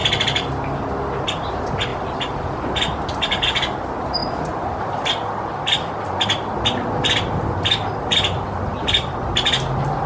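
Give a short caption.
Nuttall's woodpecker calling.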